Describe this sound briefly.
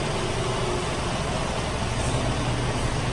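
Steady low hum of ventilation fans, an even room tone with no speech.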